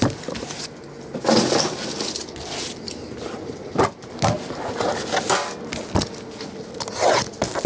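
Hands handling a cardboard box and a black trading-card tin on a tabletop: scattered knocks and clicks with brief rustling and scraping as the tin is taken out and set down.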